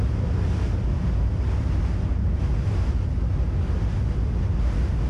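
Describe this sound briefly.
A passenger ferry's engine running steadily, a low hum under the deck.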